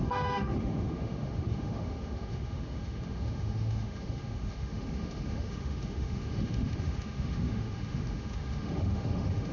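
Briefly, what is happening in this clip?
Steady rain.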